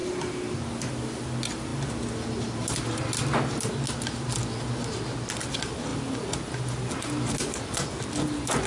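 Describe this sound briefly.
A snap-off utility knife blade scraping and picking at crusted grime on the wooden body of an old hand plane, in irregular scratchy clicks and scrapes.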